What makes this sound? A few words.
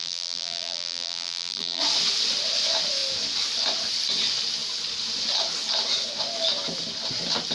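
frying food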